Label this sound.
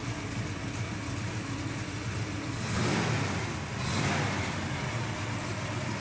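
car engine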